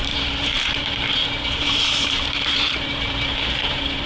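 Close-up chewing of a bite of fish sandwich: soft wet mouth sounds with scattered small clicks and crackles, over a steady low hum.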